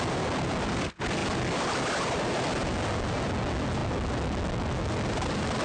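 Live turntable noise improvisation played through a DJ mixer: a loud, dense wall of rumbling, hissing noise, with a sudden momentary cut-out about a second in.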